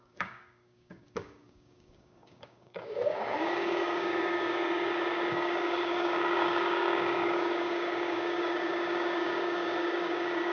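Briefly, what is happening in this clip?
A few metallic clicks as a bit is tightened in the chuck.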